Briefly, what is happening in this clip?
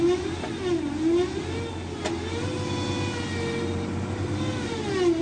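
Diesel engines of a JCB backhoe loader and a stuck truck working hard under heavy load. The revs sag and recover several times as the machine strains against the truck, over a steady low engine drone, with a couple of sharp knocks.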